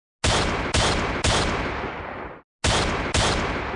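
Five loud sharp bangs, each ringing out after the hit: three about half a second apart starting about half a second in, a brief cut, then two more.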